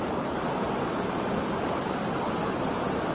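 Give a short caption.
Heavy rain falling steadily in a thunderstorm, a dense, even hiss.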